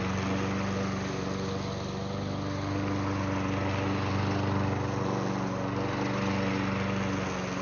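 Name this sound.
lawn mower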